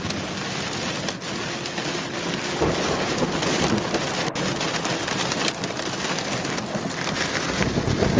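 Heavy rain falling on a car, a dense steady hiss of drops.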